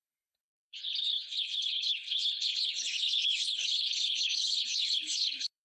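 House sparrows chirping in rapid, overlapping chirps. The chirping starts about a second in and cuts off abruptly near the end.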